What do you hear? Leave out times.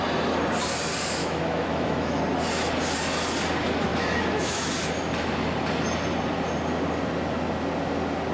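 Okuma 2SP-V40 vertical twin-spindle CNC lathe running and machining, with a steady low hum under loud mechanical noise.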